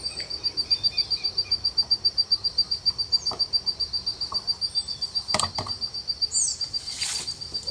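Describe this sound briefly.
Outdoor ambience: a steady, high insect trill with birds chirping, mostly repeated short downward-sliding calls and a couple of brief rapid trills.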